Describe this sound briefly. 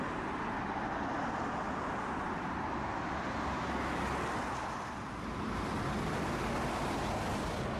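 Jet airliners landing and approaching, mixed with road traffic.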